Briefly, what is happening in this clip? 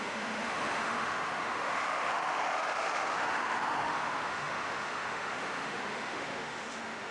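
Water pouring from a plastic bag into gasoline in a plastic gas can.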